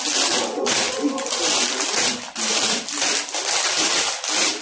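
Clear plastic packs of cashew nuts crinkling and rustling in irregular bursts, several a second, as they are picked up and shuffled on a table.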